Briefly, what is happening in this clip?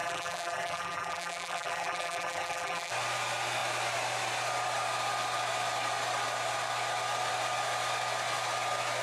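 Electric hair dryer blowing steadily, with a constant hum under its rushing air, drying a cat's fur.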